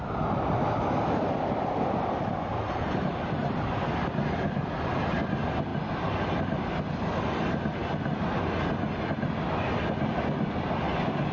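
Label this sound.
passenger train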